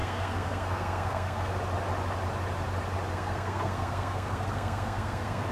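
Motor vehicle driving over frozen lake ice: a steady low engine drone under an even rushing noise.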